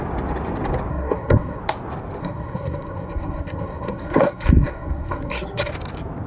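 Small metal clicks, knocks and scrapes as a muffler is worked loose and lifted off a small two-stroke blower engine by hand. There are a few scattered clicks, loudest in a short cluster of knocks about four and a half seconds in.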